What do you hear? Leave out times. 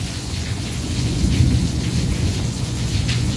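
Steady heavy rain hissing, with low rolling thunder rumbling and swelling underneath.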